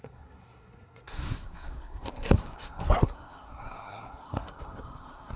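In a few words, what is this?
cable handling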